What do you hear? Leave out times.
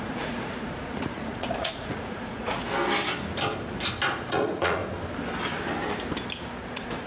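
Scattered clicks, knocks and rattles of hand work with metal parts, in clusters, over a steady low hum.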